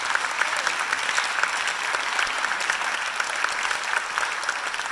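An audience applauding, with many hands clapping steadily. The claps of someone close by stand out at about four a second.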